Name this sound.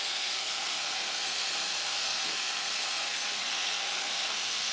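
plasma cutter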